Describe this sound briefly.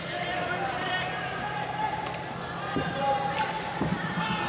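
Arena crowd at a badminton match: scattered spectators calling out.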